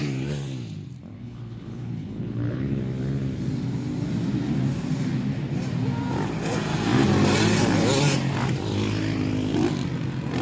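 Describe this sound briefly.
Motocross motorcycles revving hard over a jump, engine pitch rising and falling as the throttle is worked.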